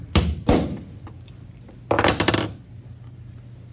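Claw hammer tapping small nails into thin pine strips on a wooden workbench: three sharp strikes in the first second, the last loudest. A short clatter of quick clicks follows about two seconds in.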